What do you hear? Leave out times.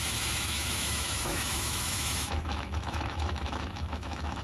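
A pot of soy-based broth boiling with a steady hiss, with a couple of light knocks as enoki mushrooms are tipped in from a metal strainer.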